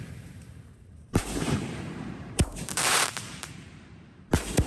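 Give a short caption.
6-inch canister shells fired in succession from fiberglass mortar tubes.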